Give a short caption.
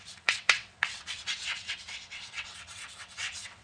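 Chalk writing on a blackboard: faint, quick scratches and taps of the chalk as words are written.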